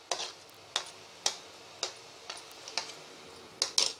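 A spatula knocking and scraping against a plate and a metal pan about twice a second as boiled mushroom pieces are pushed into a pan of tomato gravy. A soft, steady sizzle of the simmering gravy runs underneath.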